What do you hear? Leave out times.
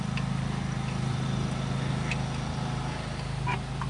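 Riding lawnmower engine running steadily, a low drone heard from inside a car, with a few faint clicks over it.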